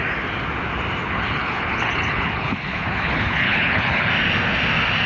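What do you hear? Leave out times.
Jet engines of Boeing 767-300ER airliners on the runway, a loud steady roar.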